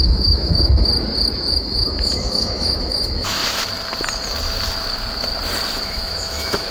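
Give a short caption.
Insects trilling steadily in one high, pulsing note, with irregular low thumps through the first two-thirds.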